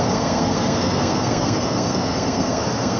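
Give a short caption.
Steady outdoor background noise, an even hiss with a low rumble under it, unchanging throughout.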